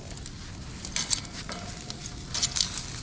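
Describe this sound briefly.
Wood fire in a pit crackling and popping under a grill grate of turkey wings and bacon-wrapped potatoes: scattered sharp pops over a steady low rumble.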